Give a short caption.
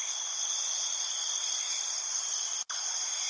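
Insects trilling steadily in a high-pitched, continuous chorus.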